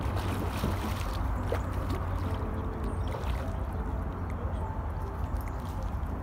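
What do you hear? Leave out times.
Light, scattered water splashes from a hooked jack pike being played to the bank, over a steady low rumble of wind.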